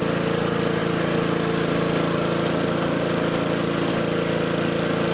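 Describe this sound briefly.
Aspera petrol engine on a vintage rotary lawnmower running at a steady speed.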